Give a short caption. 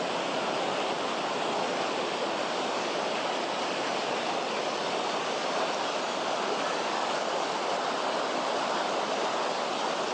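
River rapids rushing steadily: a constant, even noise of churning whitewater.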